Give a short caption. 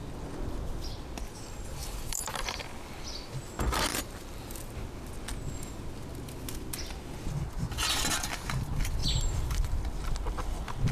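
Handling noises from wiring a ficus bonsai: leaves and branches rustling, with small clicks and clinks from the wire as it is wrapped.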